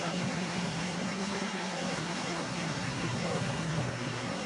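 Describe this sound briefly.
Steady low machine hum made of several even drone tones over a broad hiss.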